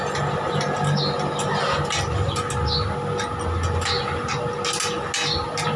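Scattered light metallic clicks and taps from hands working a bolt on a steel wall bracket for an air-conditioner's outdoor unit, the sharpest click a little after five seconds in, over a faint steady hum.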